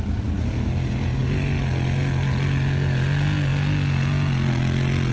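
ATV engine running at high revs under hard throttle, its pitch rising a little partway through, with the hiss of slush and mud thrown up by spinning tyres.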